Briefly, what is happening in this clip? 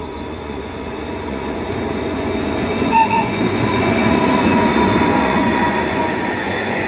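ČD class 754 diesel-electric locomotive hauling passenger coaches, its engine drone growing steadily louder as it approaches and passes.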